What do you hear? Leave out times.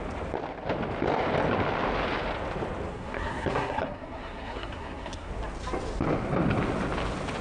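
Firecrackers and fireworks banging irregularly, about a dozen sharp reports, some louder and closer than others, over a constant din of more distant New Year's Eve fireworks.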